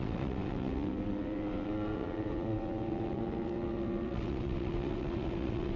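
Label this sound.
car engine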